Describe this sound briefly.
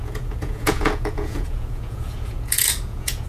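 Cardboard hobby box being handled while its seal sticker is cut: scattered sharp clicks and taps.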